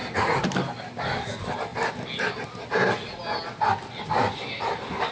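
A Saint Bernard panting in quick, uneven breaths.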